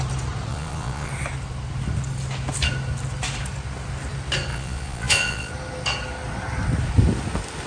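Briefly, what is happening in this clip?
Wind buffeting the camera's microphone in irregular low rumbling gusts, over the steady low hum of a vehicle engine running.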